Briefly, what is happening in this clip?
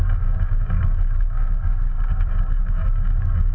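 Ikarus C42 ultralight's 100 hp Rotax 912 four-cylinder engine and propeller running steadily, with no change in speed.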